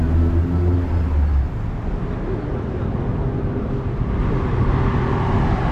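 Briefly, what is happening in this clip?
Street traffic.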